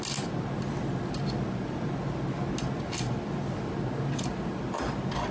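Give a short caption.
Small clicks and taps of binding screws and a hand screwdriver being handled and set into a telemark binding toe piece.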